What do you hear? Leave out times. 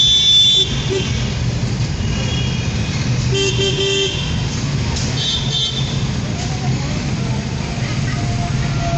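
City traffic heard from inside a car: a steady low rumble of engine and road noise.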